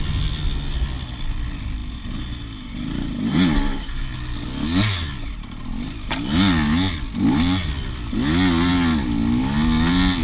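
Dirt bike engine revving up and down repeatedly as it is ridden along a rough trail, the pitch rising and falling several times in quick succession. A single sharp click about six seconds in.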